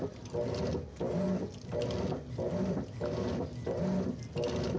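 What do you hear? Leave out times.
Top-loading washing machine agitating a load of clothes in soapy water.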